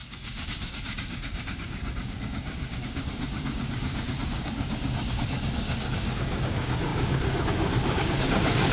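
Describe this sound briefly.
Union Pacific Big Boy 4014, a 4-8-8-4 articulated steam locomotive, passing close by at speed, its exhaust a fast run of beats over the rumble of the running gear, growing louder as it comes abreast.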